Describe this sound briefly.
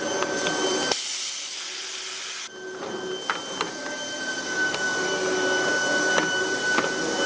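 Simco CNC-620RW spring forming machine running its forming cycle: a steady machine whine with a high tone, with clicks and quick runs of clicks as the tools bend the wire.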